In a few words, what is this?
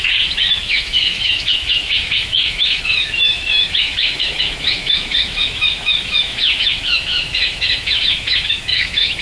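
songbird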